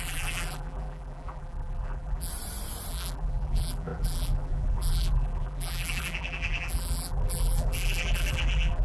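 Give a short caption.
Aerosol spray-paint can hissing in bursts, starting and stopping many times with short gaps between sprays, over an uneven low rumble.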